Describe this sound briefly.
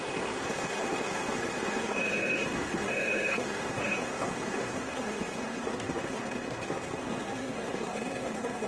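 A Gauge 1 model train of 23 coaches rolling along the track: a steady rumble of wheels on rail.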